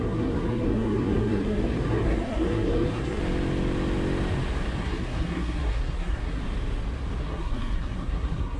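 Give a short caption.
BMW M5's twin-turbo V8 heard from inside the cabin at full throttle.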